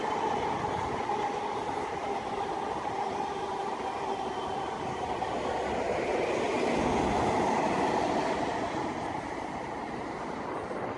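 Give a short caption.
Virgin Trains East Coast express passenger train passing on a nearby track: a steady rumble and clatter of wheels on rail.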